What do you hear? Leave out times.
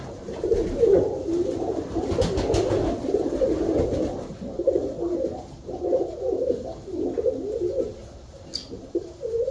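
Alföldi-Körösi tumbler pigeons cooing: several birds overlapping in near-continuous low cooing, with a few faint clicks.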